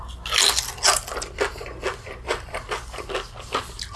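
Biting into a crisp tortilla chip, with a loud crunch about half a second in and another just after, followed by steady crunchy chewing at about three to four crunches a second.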